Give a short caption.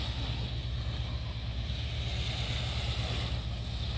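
Wind buffeting the microphone as a steady low rumble, over the soft wash of small waves on a pebbly shore.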